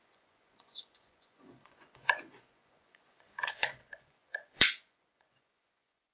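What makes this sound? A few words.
clicks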